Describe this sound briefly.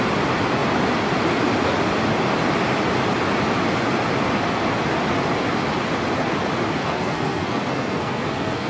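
Steady rushing of a high-pressure water jet discharging from a dam outlet, fading a little.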